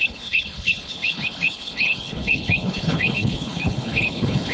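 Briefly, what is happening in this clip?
Kentish plovers calling.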